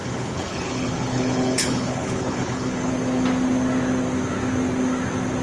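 Robinair/Matco Tools A/C recovery and charging machine humming steadily as it pumps the last of the refrigerant charge into the system, with one sharp click about one and a half seconds in.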